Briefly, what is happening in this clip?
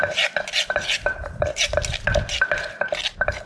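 A wooden pestle pounds in a clay som tam mortar while a metal spoon turns the mix, in the pok-pok rhythm of making papaya salad dressing.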